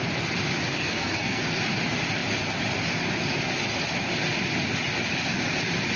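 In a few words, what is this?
train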